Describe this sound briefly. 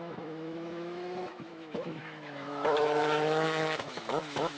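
Dacia Duster No Limit race car's engine revving hard through the gears, its pitch climbing and dropping back at each shift, again and again.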